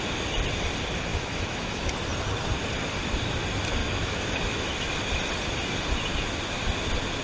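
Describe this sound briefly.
Steady outdoor ambience of a shallow river flowing, with a low, uneven rumble on the microphone and a few faint bird chirps.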